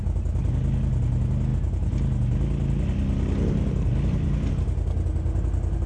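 ATV engines: a nearby quad runs steadily at low revs, while another quad revs up and down as it struggles up a steep snowy trail.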